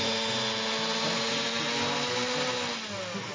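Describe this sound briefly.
Electric hand mixer running, its beaters whirring through thick cookie dough in a metal bowl with a steady motor whine.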